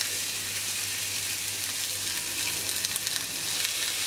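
Beef entrecôte steaks sizzling on a smoking-hot ridged grill pan: a steady hiss with small crackling pops, which grow busier as a second steak is pressed down near the end.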